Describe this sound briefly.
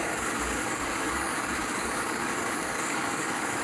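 Handheld gas torch burning steadily with a constant hiss, its flame held on a cast aluminum part that is not getting up to its 700 to 750 degree brazing temperature.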